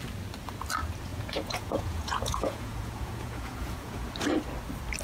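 A dog chewing on a toy: faint, irregular crunches and clicks, the loudest about four seconds in.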